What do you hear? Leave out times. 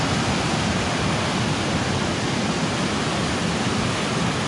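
Steady rushing noise of strong wind and breaking surf on a rough sea.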